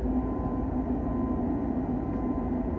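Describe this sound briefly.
Airbus A320 jet engines running steadily in flight, heard from inside the cabin beside the wing. A constant loud rumble with a steady hum and whine on top that doesn't change.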